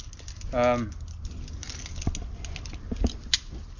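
Climbing hardware on a harness clicking and rattling as it is handled: light scattered clicks with a couple of sharper ones near the end.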